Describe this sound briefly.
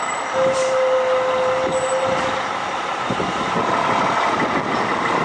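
Fire engine's diesel engine pulling away and driving past close by, with short hisses from its air brakes.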